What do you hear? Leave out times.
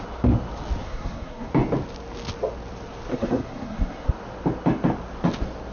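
Stretched canvases being handled and set down on cardboard: a run of light knocks and thuds.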